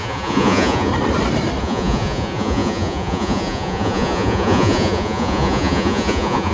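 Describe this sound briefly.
Freight train cars (covered hoppers, a tank car and open hoppers) rolling past close by, steel wheels clicking over the rail joints.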